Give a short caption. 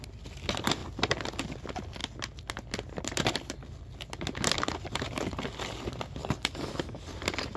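Plastic dog-treat bag crinkling and rustling as it is handled and rummaged through.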